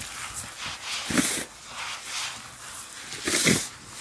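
Two brief brushing sweeps, about two seconds apart, as snow is cleared off a car.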